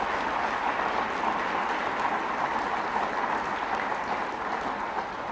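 Large audience applauding, dense and steady.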